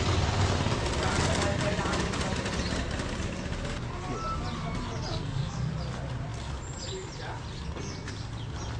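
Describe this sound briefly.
Narrow-street ambience: a steady low engine or machine rumble that slowly fades, with people talking in the background.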